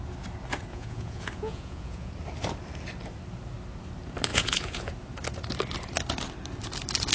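Plastic packaging crinkling as it is handled, in short crackly bursts from about four seconds in and again near the end, with a few faint ticks before.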